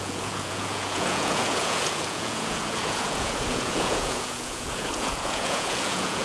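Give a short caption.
Sea water rushing and splashing along the hull of a sailboat under way in whitecapped seas, with wind buffeting the microphone.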